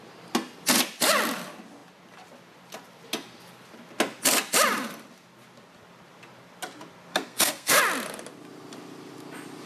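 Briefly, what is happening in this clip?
Pneumatic impact wrench loosening the bolts of a walk-behind trencher's belt housing.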